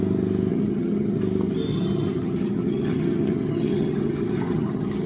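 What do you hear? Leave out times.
Steady low engine drone throughout.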